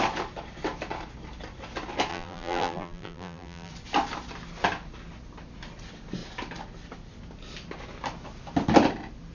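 Scattered light clicks and knocks at irregular intervals, with a louder thump about eight and a half seconds in.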